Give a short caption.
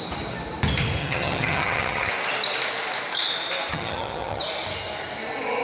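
Basketball game in a large indoor gym: the ball bounces on the court and players' voices call and shout, echoing in the hall.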